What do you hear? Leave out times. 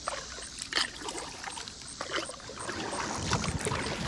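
Water lapping and slapping against a plastic kayak hull.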